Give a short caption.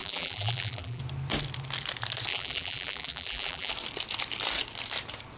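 Foil trading-card pack wrappers crinkling and tearing as packs are opened, with frequent sharp clicks and snaps of the cards being handled.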